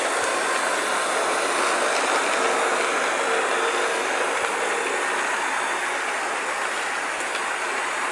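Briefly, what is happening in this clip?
Model freight train rolling along plastic-roadbed track, its wheels and locomotive motors making a steady whirring clatter.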